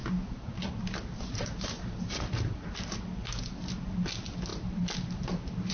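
Fingertips pressing dimples into soft, olive-oil-coated focaccia dough in a baking pan: a string of faint, short sticky sounds, about two a second, over a low steady hum.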